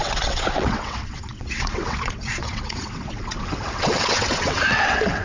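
A hooked bass splashing and thrashing at the water's surface as it is reeled up beside a kayak, with water sloshing. The splashing grows louder about four seconds in as the fish comes alongside.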